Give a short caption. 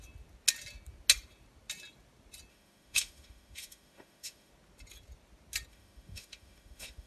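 Dry fallen leaves and twigs crackling and rustling underfoot, an irregular run of sharp crackles with dull thuds of steps on the slope.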